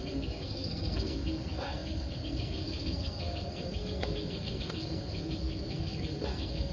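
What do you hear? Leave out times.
Insects trilling steadily in a high, fast pulsing rhythm, with a few faint clicks over a low rumble.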